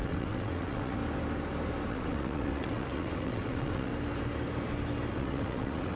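Cummins diesel in a second-generation Dodge Ram pickup, heard from inside the cab while driving: a steady low engine drone mixed with road noise.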